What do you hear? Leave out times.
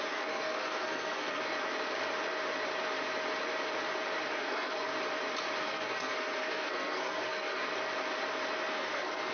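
20-inch by 180-inch Lodge & Shipley engine lathe running under power, a steady loud mechanical run with a constant whine, and a few light clicks here and there.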